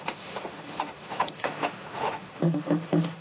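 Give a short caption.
Scattered light clicks and knocks from hands handling the plastic housing and intake cover of an Echo ES-210 leaf blower, with no engine running.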